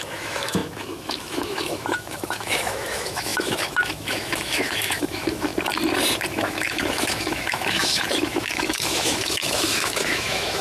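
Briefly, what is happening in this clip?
Close-miked eating: several people chewing and slurping spicy stir-fried webfoot octopus, with spoons clicking against metal bowls.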